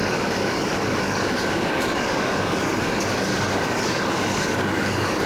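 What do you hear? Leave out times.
Steady, unbroken background rumble with a low mechanical hum underneath, like traffic or machinery, with no distinct events.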